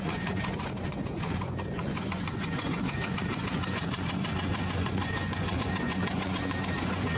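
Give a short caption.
An engine running steadily.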